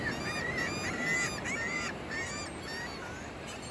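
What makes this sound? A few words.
seagull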